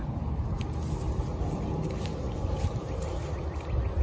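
Steady low rumble, with faint rustling and small ticks of weeds being pulled up by hand.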